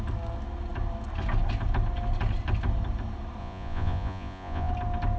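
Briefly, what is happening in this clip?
Mini excavator's diesel engine running steadily under load, heard from inside the cab.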